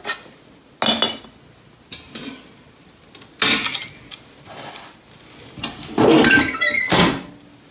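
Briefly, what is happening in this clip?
Hot water poured from a metal kettle into a glazed ceramic teapot.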